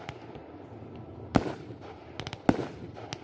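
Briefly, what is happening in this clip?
Fireworks display: aerial shells going off with sharp bangs, some single and some in rapid crackling volleys.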